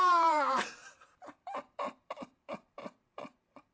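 A man's loud, high-pitched exclamation that falls in pitch over the first second, followed by a run of short, breathy laughs, about four a second.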